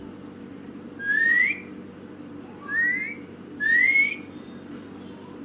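Rose-ringed parakeet whistling: three short whistles, each sliding upward in pitch, the first about half a second in and the other two close together a couple of seconds later.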